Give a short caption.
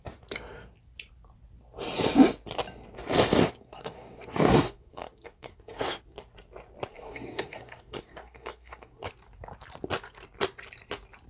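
Close-miked chewing and wet mouth sounds of eating spicy mixed noodles (bibim-guksu) and boiled egg.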